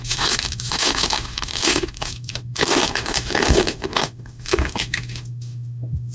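Foil wrapper of a Pokémon Shining Fates booster pack being torn open and crinkled as the cards are slid out: a run of crackling rustles that stops about four and a half seconds in.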